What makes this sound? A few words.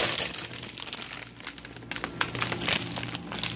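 plastic bag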